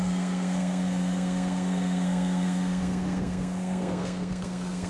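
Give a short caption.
Jet-drive outboard motor on a Triton aluminum boat running steadily at speed: a constant engine drone with water and wind rushing past.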